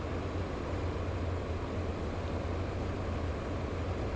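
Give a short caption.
Steady flight-deck noise of a HondaJet in flight: the constant hum of its jet engines and rushing air, with a deep rumble underneath and a faint steady tone above.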